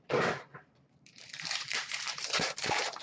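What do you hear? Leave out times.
2019-20 Upper Deck Artifacts hockey card pack wrappers being torn open and crinkled, in several separate bursts of rustling.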